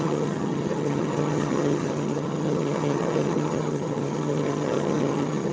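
Kerosene-type burner stove running on used cooking oil, giving a steady rushing hiss while it is still warming up with a yellow flame.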